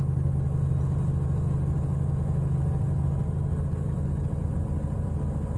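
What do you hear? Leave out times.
Cessna P210's turbocharged six-cylinder piston engine running steadily at low taxi power, heard from inside the cockpit as an even, low drone.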